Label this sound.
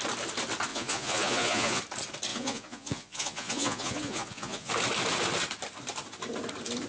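pigeon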